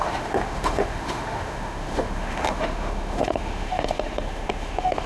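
Jeep Wrangler engine idling low and steady, with irregular sharp clicks and knocks throughout.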